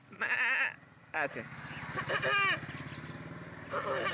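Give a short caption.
A small child imitating a goat's bleat.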